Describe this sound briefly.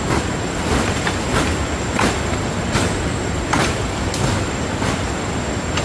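A string of irregular light knocks and clicks.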